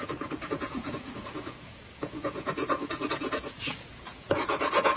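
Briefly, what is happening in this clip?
Watercolour pencil scribbling fast back and forth on paper: a dry, rasping scratch of rapid strokes, with a few short pauses.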